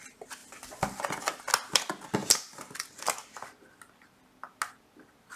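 Pokémon trading cards being handled on a stack: quick light clicks, taps and short card-on-card scrapes for about three and a half seconds, then a single click near the end.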